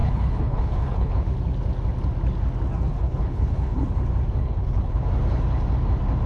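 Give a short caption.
Fishing boat's engine running steadily as a low hum.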